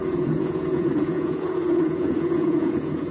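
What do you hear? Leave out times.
Benchtop mini metal lathe running with a steady hum while its tool cuts into the spinning aluminium stock, parting off a displacer cap.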